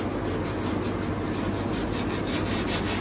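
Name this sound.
paintbrush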